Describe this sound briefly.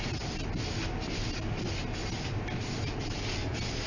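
Aerosol can of self-etching primer spraying in quick, even pulses as a light first coat goes onto a plastic car bumper.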